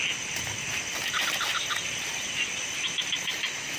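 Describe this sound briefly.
Calling insects and frogs: a steady high insect trill, with a few short trains of rapid clicking pulses.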